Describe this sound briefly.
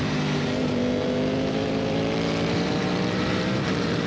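Ducati Panigale V4 SP2's 1,103 cc Desmosedici Stradale V4 engine running while riding along a road, loud and steady. Its pitch falls and climbs gently several times, with a few brief breaks.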